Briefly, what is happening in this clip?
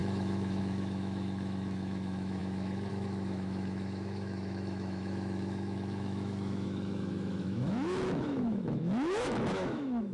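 Straight-piped Lamborghini Aventador's V12 idling steadily.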